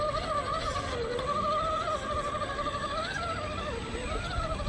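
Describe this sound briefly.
Redcat Gen-8 Scout II RC crawler's electric motor and geared drivetrain whining as it crawls over wet rock, the pitch wavering up and down with the throttle.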